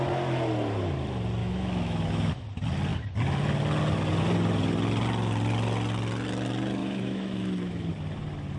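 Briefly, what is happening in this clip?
Old pickup truck's engine revving hard while its wheels spin through deep mud. The engine pitch sags and climbs again several times as the throttle is let off and opened back up.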